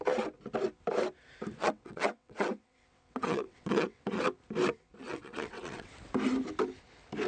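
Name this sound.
hive tool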